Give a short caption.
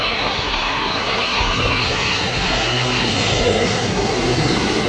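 Twin-engine jet airliner on landing approach flying low overhead, a loud steady jet roar whose engine whine falls in pitch as it passes.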